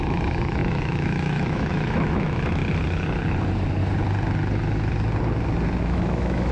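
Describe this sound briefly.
Wind rushing over the camera microphone of a moving bicycle as a steady loud noise, with the drone of motor-vehicle engines in the traffic alongside.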